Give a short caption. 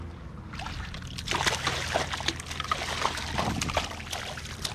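Water sloshing and splashing against a kayak.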